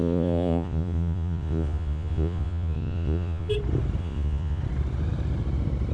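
Royal Enfield 650 parallel-twin motorcycle with aftermarket exhausts pulling away, its engine note rising through the first second, then running steadily at speed. A single short click comes about halfway through.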